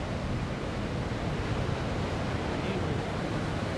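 Steady, even rushing noise of surf and wind, with the distant P-51D Mustang's engine droning faintly underneath.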